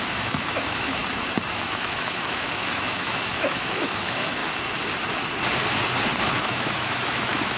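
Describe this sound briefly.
Steady rain falling on trees and a wet platform, an even hiss.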